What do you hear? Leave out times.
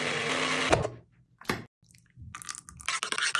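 A few sharp clicks and taps.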